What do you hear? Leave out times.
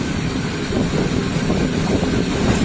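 Bo-type (Poznań-built) passenger coach running along the track.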